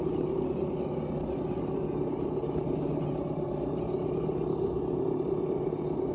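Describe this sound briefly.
Simulated truck engine sound from a Traxxas Sense ESS-Dual sound module on a TRX-4 RC crawler, running steadily at low speed.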